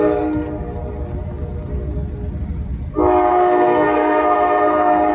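Norfolk Southern freight locomotive air horn blowing a chord of several steady notes. It starts at the beginning, carries on more softly, then sounds much louder from about three seconds in. A low rumble from the train runs underneath.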